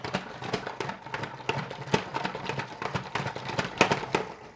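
Salad spinner spinning a batch of washed lettuce: a rapid, uneven clatter with a faint steady whir, stopping about four and a half seconds in.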